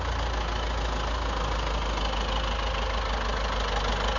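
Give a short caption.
Ford 7810 tractor's diesel engine running steadily as the tractor drives up.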